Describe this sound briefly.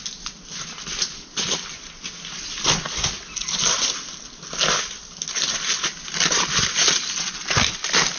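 Footsteps crunching through dry leaf litter on a forest floor, growing louder as the walker comes closer.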